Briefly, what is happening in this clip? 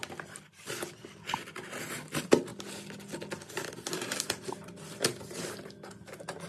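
Scissors cutting through plastic packing tape on a cardboard box, with irregular snips, crackling and tearing of the tape and cardboard, and a few sharper snaps standing out.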